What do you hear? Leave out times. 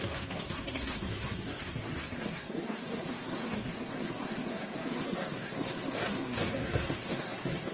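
Steel wheels of CSX coal hopper cars rolling past, a steady loud rumble with frequent clicking as the wheels pass over the rail joints.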